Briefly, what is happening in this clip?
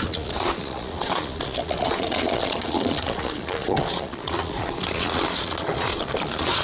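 Close-miked eating of a fried chicken tender: biting and chewing, with many short crackling clicks.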